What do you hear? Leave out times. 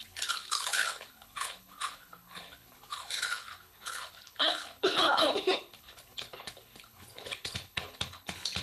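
Crunching and chewing of Takis rolled tortilla chips: many short, crisp crunches in quick succession.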